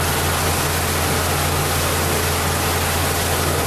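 Steady rushing hiss of a fire hose spraying water into a burnt room, over a constant low hum.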